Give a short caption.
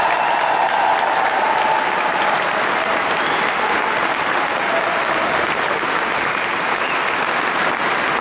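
Concert audience applauding steadily, with a few voices calling out over the clapping, at the close of an orchestral piece.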